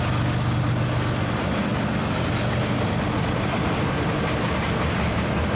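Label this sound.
freight train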